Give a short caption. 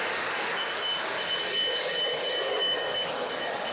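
O-gauge model passenger train running on three-rail track: a steady rolling and motor noise with a thin, steady high whine over it.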